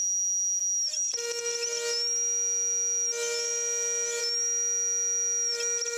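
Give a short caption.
CNC mill cutting an aluminium block with a quarter-inch end mill.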